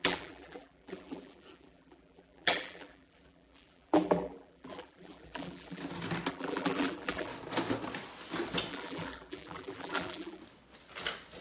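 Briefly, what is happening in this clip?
Cutting snips snapping through the plastic ties that hold an RC car in its cardboard packing tray.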